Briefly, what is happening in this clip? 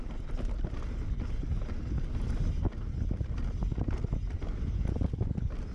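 Wind buffeting the microphone over a steady low rumble, with frequent knocks and rattles, as of riding fast down a rough run.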